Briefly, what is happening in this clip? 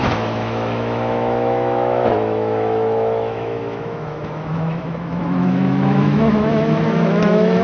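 Cadillac V-Series.R LMDh prototype's 5.5-litre V8 race engine, heard trackside. It accelerates hard through the gears, the pitch climbing with each gear and dropping at each upshift, with stepped downshifts on braking.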